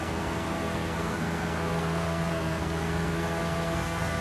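Sherp amphibious ATV's diesel engine running steadily at an even pitch while the vehicle moves across a duckweed-covered pond.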